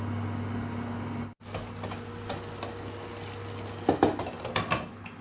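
A steady low hum, broken by a sudden cut about one and a half seconds in, then a glass lid being lifted off a steel cooking pan, with a few sharp clinks and knocks near the end.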